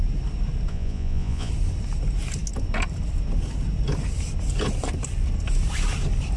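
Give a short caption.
Rustling, scraping and light clicking of wiring cables being pulled and fed behind plastic dashboard trim, in irregular spells. Under it runs a steady low hum and a faint high whine.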